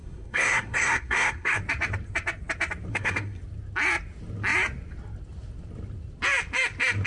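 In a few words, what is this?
duck call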